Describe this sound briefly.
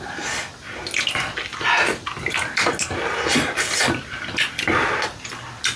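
Eating sounds of chewy, saucy tteokbokki rice cakes: wet slurps and smacking mouth noises in short bursts, with sharp clicks of chopsticks and small wet ticks scattered between them.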